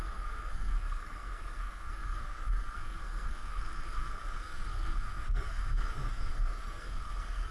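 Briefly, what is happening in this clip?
Wind buffeting a bike-mounted GoPro's microphone while riding: a gusty, fluctuating low rumble over a steady hiss.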